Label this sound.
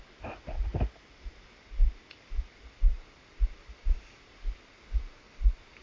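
footsteps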